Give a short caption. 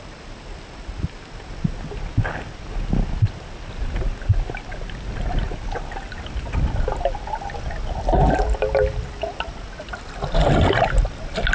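Gurgling and bubbling water heard through a camera held underwater.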